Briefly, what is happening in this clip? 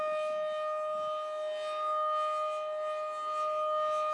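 Federal Signal 2001-DC rotating outdoor warning siren sounding a steady single-tone alert for a siren test. Its loudness slowly swells and fades as the horn turns toward and away from the listener.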